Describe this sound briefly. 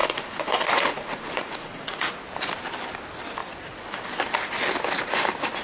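Folded origami paper modules rustling and crackling as they are handled and slotted into one another.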